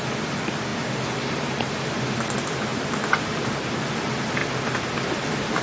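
Steady hiss from the open studio microphones, with a few faint light taps, the stylus touching a tablet screen during drawing.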